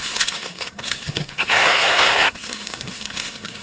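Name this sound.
dry brush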